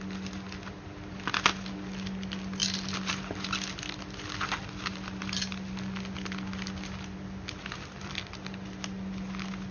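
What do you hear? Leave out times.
Plastic courier mailer bag being cut open with a knife and handled: crinkling and crackling plastic with scattered sharp snaps.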